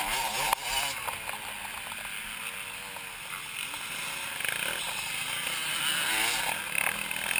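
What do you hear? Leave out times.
Motocross bike engine running hard under throttle, its pitch rising and falling as the rider works the throttle and gears.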